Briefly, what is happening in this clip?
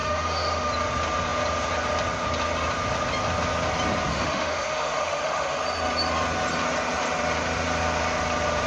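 Allis-Chalmers crawler tractors' GM Detroit Diesel two-stroke engines running steadily under load while pulling ploughs, with a steady whine over the engine note.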